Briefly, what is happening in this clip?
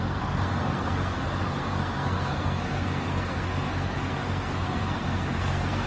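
Tractor diesel engines from a team of Massey Ferguson 260s and a Belarus 510, running at low revs.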